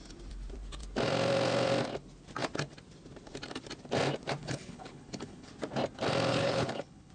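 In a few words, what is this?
sewing machine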